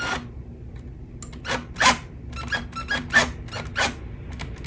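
Cordless hand drill's bit rasping into a bowling ball's shell in a string of short, irregular bursts, each a brief zipper-like cut with quiet gaps between.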